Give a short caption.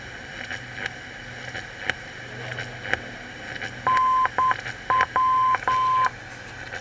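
Long-wave car radio tuned to 243 kHz, hissing and crackling with static.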